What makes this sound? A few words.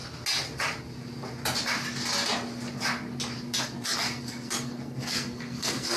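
clicking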